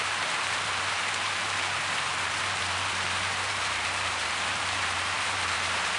Soundscapes > Nature
AMB-Rainfall at a corn field, Kathmandu, Nepal - 26Jun2025,1925H
An evening rainfall on a corn field. Recorded with Shure Motiv microphone connected to an iPhone.
Corn, AMB, Nepal, Rain, Field, Kathmandu